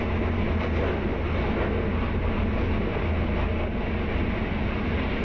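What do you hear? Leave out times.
Tokaido Shinkansen bullet train running steadily at speed, heard from inside the car: a constant low rumble with a faint high whine over it.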